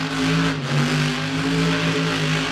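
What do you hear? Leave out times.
Monster truck engine held at high, steady revs while the truck spins donuts on dirt.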